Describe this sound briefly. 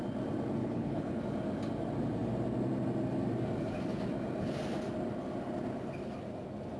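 Mercedes-Benz Citaro city bus diesel engine running steadily.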